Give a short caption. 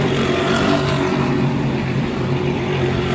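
A pack of V8 SuperUtes race utes driving past through a corner, their engines running together in a loud, steady drone.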